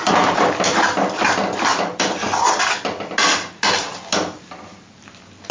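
Metal spatula scraping and knocking against a metal kadhai as a thick gram-flour batter is stirred, in quick repeated strokes. Two sharper knocks come about three seconds in, then the stirring pauses for about a second near the end before starting again.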